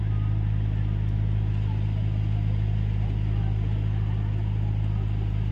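Tata Marcopolo minibus engine idling close by, a steady low hum.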